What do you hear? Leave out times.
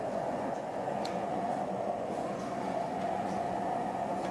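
Rigid box making machine running: a steady mechanical whir and clatter.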